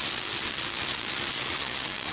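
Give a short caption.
Union Pacific freight cars rolling past on a bridge: a steady, continuous rushing rumble of steel wheels on rails.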